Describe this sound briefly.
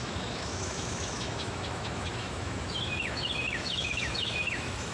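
A distant jet flying high overhead gives a steady low rumble.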